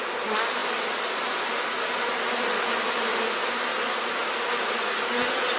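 Honeybees buzzing in a steady, continuous hum around an open hive, with many bees in the air because the colony has just been released from its nuc box.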